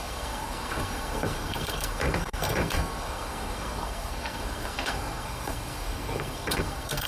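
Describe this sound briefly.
Keys on a keyring jangling and clicking against a brass doorknob lock and deadbolt as keys are pushed in and turned, with scattered sharp metallic clicks and handling noise.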